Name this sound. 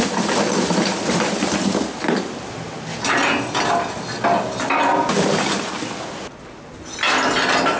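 clatter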